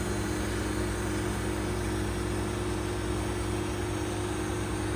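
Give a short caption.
Wood-Mizer LT70 portable band sawmill running steadily as it saws a log, engine and blade together.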